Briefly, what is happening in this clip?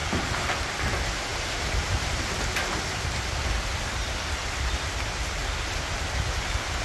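Steady hiss of rain, with a few sharp clicks or knocks.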